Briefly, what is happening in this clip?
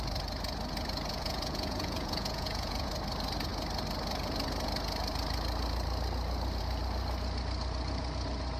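Light aircraft's engine and propeller running steadily at low taxi power.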